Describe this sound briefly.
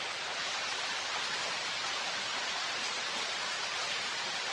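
Steady rain falling, an even unbroken hiss.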